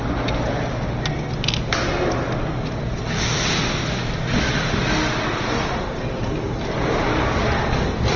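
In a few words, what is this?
arcade ambience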